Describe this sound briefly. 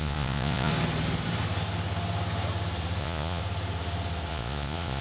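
Alfa Romeo 164 Super's 3.0 24-valve V6 running steadily on a chassis dyno at low, even revs, without a rev sweep.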